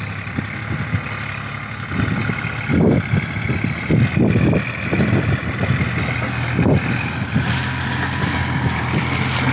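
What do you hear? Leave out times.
Small farm tractor's engine running steadily as it drives and tows a trailer loaded with hay bales. Short low gusts of wind hit the microphone several times.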